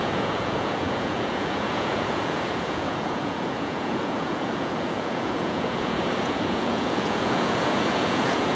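Ocean surf washing steadily over the reef and shore, a continuous rushing sound.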